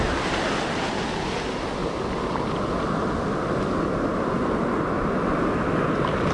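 Shallow sea waves washing up the sand and over the feet at the waterline: a steady, loud rush of surf, with wind rumbling on the microphone.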